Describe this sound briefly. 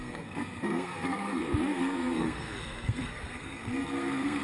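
Onboard sound of a Honda racing quad's engine at race pace, revving hard, its pitch rising and falling over and over as it accelerates and backs off for the track.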